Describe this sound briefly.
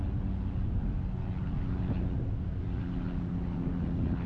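Wind buffeting the microphone in a steady low rumble.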